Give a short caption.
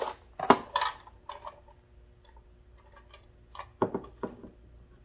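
Drill bit sets and their boxes being handled on a bench.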